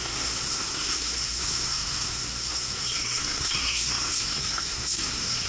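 Evening outdoor ambience of insects, likely crickets, trilling steadily, with an intermittent pulsing trill coming and going every second or so. A few faint sharp clicks are scattered through it.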